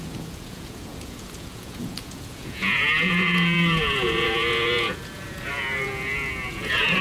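Red deer stag roaring during the rut: a long, deep bellowing roar starts about two and a half seconds in and drops in pitch near its end, followed by a weaker roar and then a third loud one. These are the rutting roars a stag uses to hold his harem of hinds.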